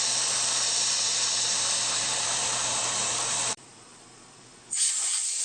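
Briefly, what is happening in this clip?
CNC milling machine running a finishing pass with a half-inch ball end mill.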